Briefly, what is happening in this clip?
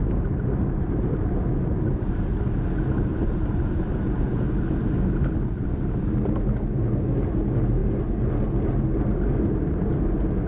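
Steady rush of wind over a bike-mounted action camera's microphone as a road bicycle races at speed, mixed with tyre noise on the road.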